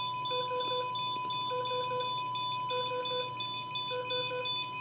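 Recorded heart-rate monitor alarm played back. A steady high tone runs under groups of three quick beeps that repeat about every 1.2 seconds.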